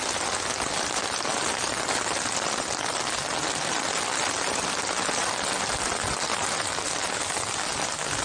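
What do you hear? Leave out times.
Steady rain falling on open water: a dense, even hiss of many drops striking the surface, flecked with fine individual ticks.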